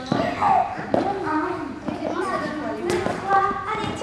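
Children's voices chattering and calling in a large hall, with a couple of soft thuds early on as big foam dice land on the floor mat.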